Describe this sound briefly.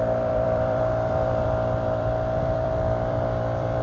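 A steady mechanical drone held at one pitch throughout.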